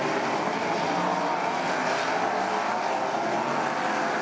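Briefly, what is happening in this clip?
Several wingless sprint cars' V8 engines running hard at race speed on a dirt oval. It is a loud, continuous blend of engines whose pitch keeps rising and falling as the cars lap.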